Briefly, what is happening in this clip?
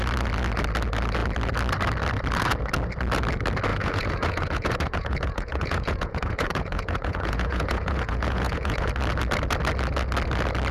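Go-kart engine running as the kart drives over rough grass, with a constant loud rattle of the kart and its side-mounted camera over the bumps.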